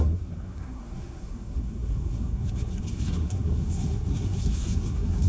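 Gloved hands working a plastic wiring-harness connector in a truck's engine bay until it comes apart: a sharp click right at the start and a few light clicks later, over a steady low rumble.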